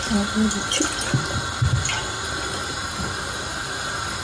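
Water poured from a glass measuring jug into a non-stick frying pan, with a few light knocks about one and two seconds in.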